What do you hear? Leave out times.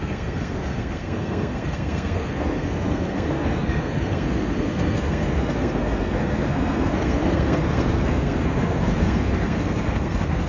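Streamlined stainless-steel passenger cars of an excursion train rolling past, their wheels clicking and rumbling steadily on the rails.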